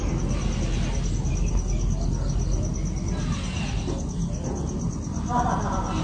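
Insects chirping in a fast, steady, high pulsing trill over a low background rumble, with a short puppy whimper about five seconds in.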